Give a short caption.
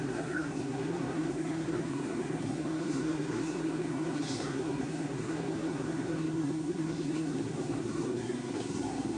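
Fire engine's diesel engine running steadily at an even pitch, with a few faint ticks and distant voices over it.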